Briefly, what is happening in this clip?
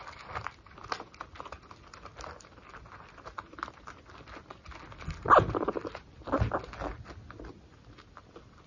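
Guinea pigs crunching dry hay pellets: a steady run of small, sharp crunches and clicks as they chew.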